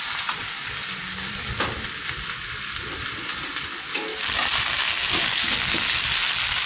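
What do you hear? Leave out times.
Food frying in a cast iron skillet: a spatula scrapes and clacks against the pan as potatoes and onions are stirred.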